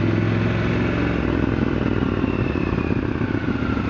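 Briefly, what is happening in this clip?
Triumph Scrambler 1200 XC's 1200 cc parallel-twin engine running under way, its pitch rising several times as the bike accelerates through the gears and dropping between pulls.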